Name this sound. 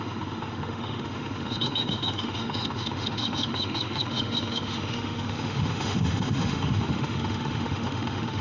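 tractor engine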